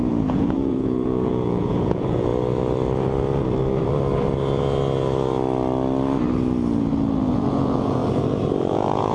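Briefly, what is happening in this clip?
Stomp 140 pitbike's small single-cylinder four-stroke engine, heard from on board, revving hard around a supermoto track: the pitch climbs through each gear and falls back as the rider shuts off and downshifts for corners, over and over.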